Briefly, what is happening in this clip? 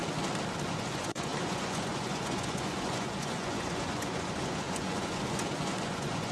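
Heavy rain falling on a car's roof and windows, heard from inside the car as a dense, steady sound with plenty of low weight.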